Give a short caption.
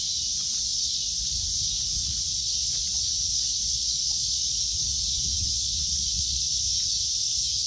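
Steady high-pitched insect chorus droning without a break, with a low uneven rumble underneath.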